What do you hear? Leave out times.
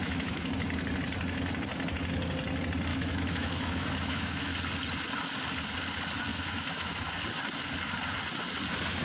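Komatsu PC200 hydraulic excavator's diesel engine running steadily as it digs and loads river sand.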